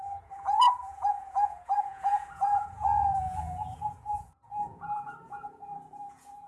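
Zebra dove (Bangkok-strain perkutut) cooing: a quick run of short coo notes starting about a second in, ending in a longer drawn-out note, then a softer series of coos. A low rumble sits under the long note.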